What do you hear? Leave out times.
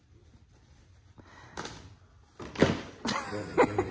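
Plastic packaging crinkling and rustling, with a cardboard box being handled, as wrapped parts are unpacked. It comes in a few bursts.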